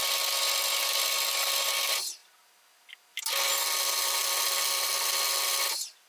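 Small Rivett metal lathe running under power in back gear, making two single-point threading passes on a small metric thread. It starts suddenly and runs steadily for about two and a half seconds, stops, then starts again about a second later for another two and a half seconds before winding down.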